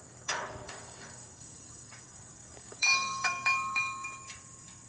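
The steel frame and pulleys of a power-line spacer cart clank and ring as the cart is hoisted on a rope. There is one knock about half a second in. About three seconds in comes a quick run of four or five ringing metallic clinks. Under it all runs a steady high insect buzz.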